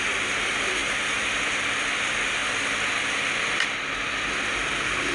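Steady static hiss from a HackRF One software-defined radio's receiver audio, with one sharp click about three and a half seconds in.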